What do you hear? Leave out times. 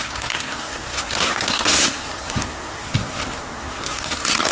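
Bubble wrap and plastic packing being handled and pulled off a new steering wheel.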